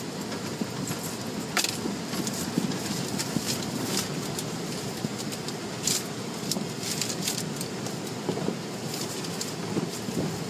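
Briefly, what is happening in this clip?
Automatic car wash heard from inside the car: water spray and soap rushing and pattering on the windshield and body, with scattered sharp ticks of droplets on the glass. In the last moment it grows louder and rougher as the wash brushes sweep over the windshield.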